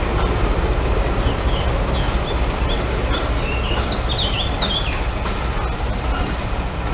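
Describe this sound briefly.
British Rail Class 14 diesel-hydraulic locomotive hauling a passenger train past, its engine running steadily under the sound of the coaches on the rails.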